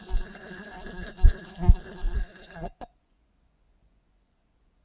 Poznan, Mateckiego Street - trapped fly
a fly trapped itself in a bedside lamp